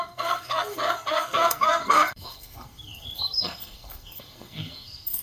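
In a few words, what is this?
chicken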